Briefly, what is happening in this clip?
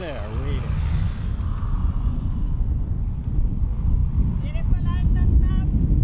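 Wind buffeting the microphone outdoors, a heavy, uneven low rumble, with indistinct voices in the background.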